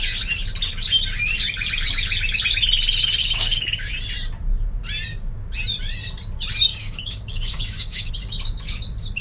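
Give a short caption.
Caged European greenfinches twittering and singing almost without a break, in fast runs of high trilling notes.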